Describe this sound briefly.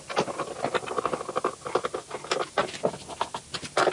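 Hand screwdriver turning screws into a junction-box faceplate.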